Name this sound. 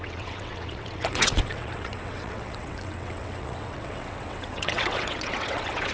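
water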